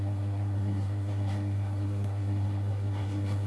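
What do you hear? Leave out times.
A steady low hum from a running kitchen appliance motor, with a few faint clinks of a metal fork and spoon against a ceramic bowl of batter.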